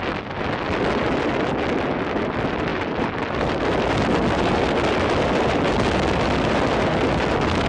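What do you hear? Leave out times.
Heavy wind noise on the microphone of a moving MG car, with the car running underneath.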